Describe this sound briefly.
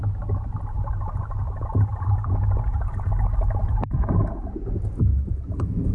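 Underwater sound picked up by a camera in lake water.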